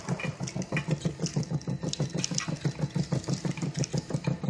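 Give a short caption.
Savema friction feeder and conveyor belt running.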